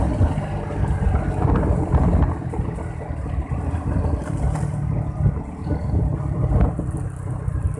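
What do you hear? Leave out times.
Motorcycle engine running on the move with wind rushing over the microphone.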